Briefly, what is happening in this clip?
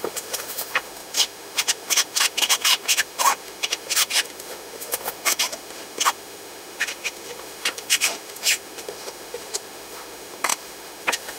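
Red plastic spatula scraping across a stretched canvas, spreading wet acrylic base paint in many short, irregular strokes.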